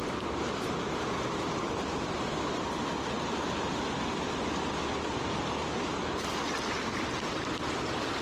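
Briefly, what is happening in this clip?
Fast river current rushing over rocks and through riffles, a steady rush of water.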